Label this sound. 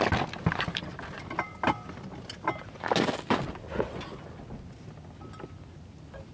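dome light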